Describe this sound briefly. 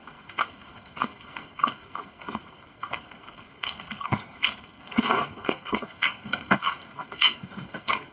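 Close-miked chewing of boiled pelmeni in sour cream.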